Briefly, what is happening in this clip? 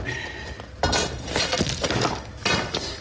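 A heavy steel San Angelo bar striking and chipping concrete, with broken chunks clinking and scraping. There are about a dozen irregular blows.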